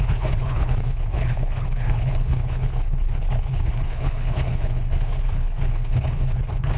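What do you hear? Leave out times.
Steady wind rush and buffeting on the microphone of a Honda Gold Wing GL1800 touring motorcycle riding at highway speed, with the bike's flat-six engine running underneath.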